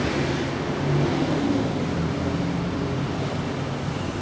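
Steady low machine hum under an even rushing noise, with no clear pauses or sudden knocks.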